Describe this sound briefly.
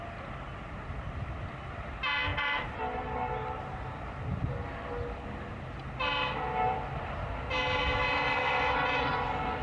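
Indian Railways diesel locomotive approaching with its engine running, sounding its multi-tone horn.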